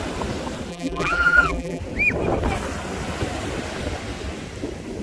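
Sea waves breaking and washing up on a sandy beach, with wind buffeting the microphone. About a second in, a short, high-pitched call rises and falls, followed by a shorter one just after.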